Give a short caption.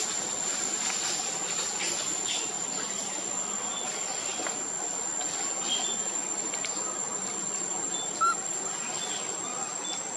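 Insects droning steadily at a high pitch.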